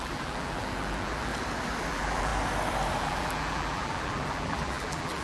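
Steady road traffic noise from cars driving along a wide city avenue, swelling a little about halfway through as a vehicle passes.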